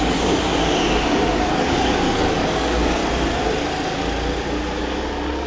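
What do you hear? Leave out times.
Go-kart engines running as karts pass along the track, echoing in an indoor hall.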